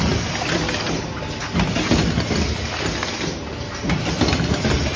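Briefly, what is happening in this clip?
Automatic two-head paper lunch box forming machine running: a continuous, dense mechanical noise with many small clicks.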